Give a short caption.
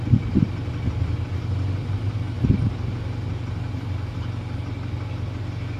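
A steady low mechanical hum, like an engine running at idle.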